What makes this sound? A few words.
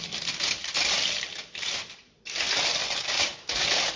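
aluminium foil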